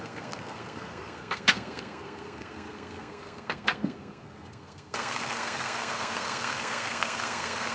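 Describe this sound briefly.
Steady, even splashing hiss of a pond's spray fountain, cutting in and out abruptly.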